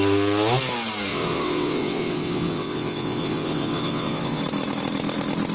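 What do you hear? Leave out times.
Danarm 71SS vintage two-stroke chainsaw cutting a log, its engine pitch wavering under load.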